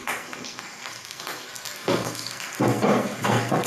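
Sliced sausage pieces dropped into a frying pan of hot ghee, sizzling. A couple of light clicks come first, then louder bursts of sizzling from about two seconds in as the pieces land in the fat.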